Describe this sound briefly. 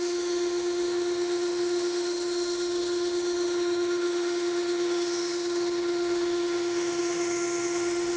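Makita 9820 electric water-stone sharpener running with a steady motor hum while a steel plane iron in a jig is ground against its coarse 120-grit wheel, giving a continuous grinding hiss: rough grinding the bevel back toward 25 degrees.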